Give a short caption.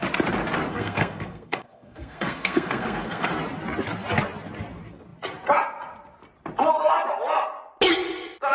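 Scuffling and voices.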